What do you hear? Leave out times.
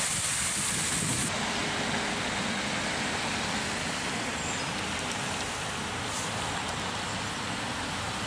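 Steady outdoor road-traffic noise.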